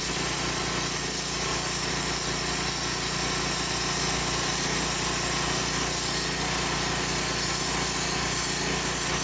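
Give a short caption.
Electric grinder with a cut-off wheel cutting through the rusted sheet-metal rocker panel of a Datsun 1600, running without a break.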